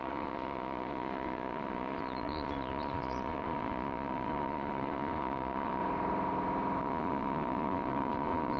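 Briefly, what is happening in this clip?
Heritage diesel locomotive working under power, its engine note steady and growing louder as it approaches.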